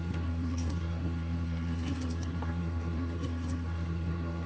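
A truck engine idling steadily, with a scatter of light metallic clinks from a tow chain being handled under the vehicle.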